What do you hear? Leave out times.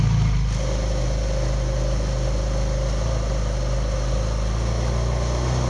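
Ferrari 458 Italia's 4.5-litre V8 starting up.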